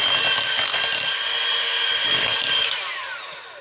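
Electric hand mixer running, its twin beaters whisking thick semolina cake batter in a ceramic bowl. About three seconds in it is switched off, and the motor's whine falls away as it spins down.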